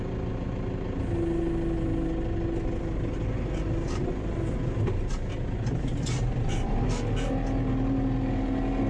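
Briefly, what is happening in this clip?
Case Farmall 75 C tractor's diesel engine running, heard from inside the cab, its speed changing a couple of times as the tractor works.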